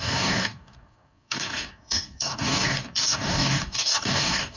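Round chainsaw file rasping through the cutters of a chainsaw chain as it is sharpened, in repeated strokes about two a second, with a short pause about a second in.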